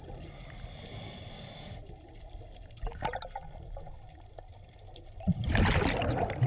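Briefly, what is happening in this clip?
A scuba diver's breathing heard underwater.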